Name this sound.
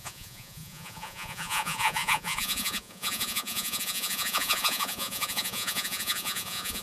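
hand saw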